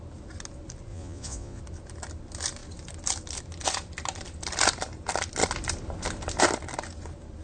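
Plastic trading-card packaging crinkling and rustling as football cards are handled, a run of short, sharp crackles that is loudest near the end.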